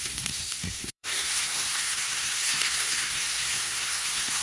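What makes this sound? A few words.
frying food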